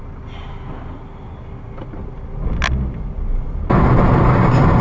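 Car sound: a quiet low rumble, then a short sharp sound just under three seconds in. About four seconds in it switches suddenly to much louder, steady road and engine noise.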